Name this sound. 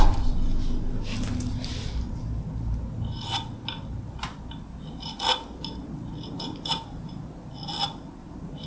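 axe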